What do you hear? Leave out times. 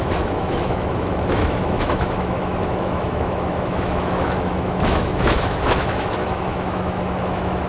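Interior of a route bus under way: steady engine and road drone, with loose clicks and rattles now and then.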